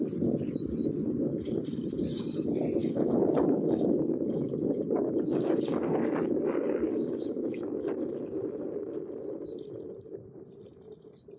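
Steady low rush of wind and choppy lake water, with a bird repeatedly giving short paired chirps; it all fades out over the last few seconds.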